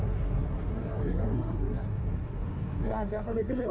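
Street noise: a steady low rumble of vehicle traffic under people talking, the voices growing louder near the end.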